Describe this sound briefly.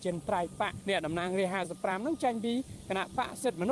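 Speech only: one voice talking continuously in Khmer.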